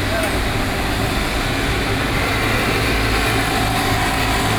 Zaochuan Rd., Su'ao Township - Shipyard noise
Shipyard noise, Traffic Sound
Suao Township, Yilan County, Taiwan, 28 July 2014